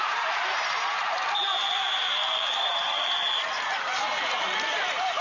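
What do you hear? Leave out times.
Crowd chatter: many people talking at once.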